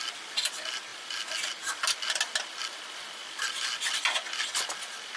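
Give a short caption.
A metal dial-indicator alignment gauge being set down, slid and adjusted on a cast-iron table saw top: scattered sharp metallic clicks and knocks with light scraping between them.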